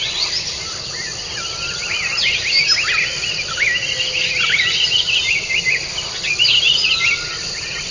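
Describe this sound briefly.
A chorus of birds chirping and twittering in many short, high calls over a steady high-pitched insect drone.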